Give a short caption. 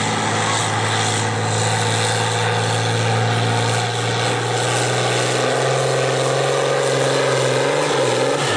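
John Deere farm tractor's diesel engine pulling hard under load as it drags a weight-transfer pulling sled, a loud steady drone.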